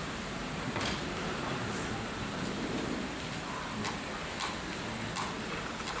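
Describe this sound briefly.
Laptop keys being tapped.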